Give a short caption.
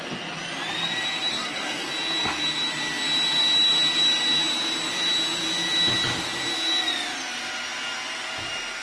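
iRobot Roomba 980 robot vacuum running with a steady motor whine.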